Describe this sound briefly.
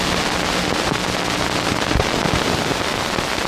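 Steady hiss with scattered irregular clicks and pops and a faint low hum: the surface noise of an old 1940s film soundtrack.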